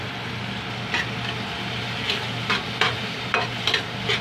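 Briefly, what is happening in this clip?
Chopped tomatoes and onions sizzling in a metal pan while a slotted metal spatula stirs and mashes them, scraping and clacking against the pan.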